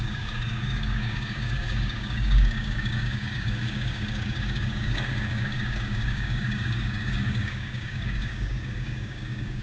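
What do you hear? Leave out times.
RiMO electric go-karts running at low speed: a steady motor hum with a faint high whine.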